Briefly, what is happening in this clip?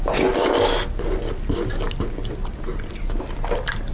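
Close-miked eating by hand: wet chewing, lip smacks and mouth clicks as soft khichuri is eaten, with crisp crunching of papad.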